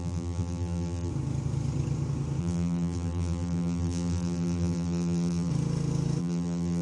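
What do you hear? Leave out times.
Mother cat purring in a steady low rumble while nursing her kittens, close to the microphone.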